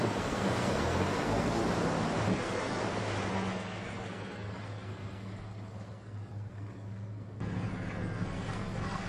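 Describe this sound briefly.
Nissan off-road trucks driving through muddy, water-filled ruts: a steady engine hum under splashing water and mud spray.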